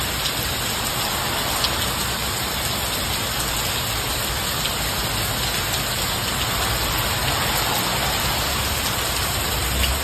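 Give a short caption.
Heavy rain pouring down in a steady, dense hiss.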